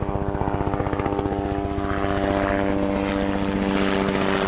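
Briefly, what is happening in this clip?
Low-flying aircraft passing by with a fast, rhythmic beating over an engine drone.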